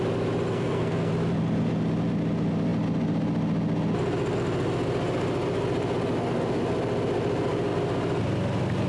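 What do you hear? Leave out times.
Floatplane's piston engine and propeller heard from inside the cabin, running loud and steady, its pitch shifting in steps several times as the power changes while the plane runs across the lake on its floats.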